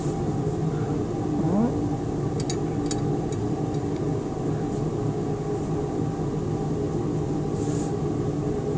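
A steady low machine hum with several even tones. Over it come a few light metallic clicks: the small rider being slid along the beam of a triple beam balance, just at the start and again about two and a half seconds in.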